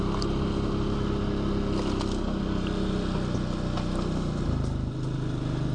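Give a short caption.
Can-Am Outlander Pro HD7 ATV engine running at low speed.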